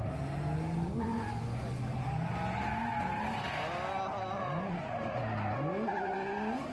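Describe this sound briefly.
A drift car's engine revs in repeated rising surges and drops as it slides sideways.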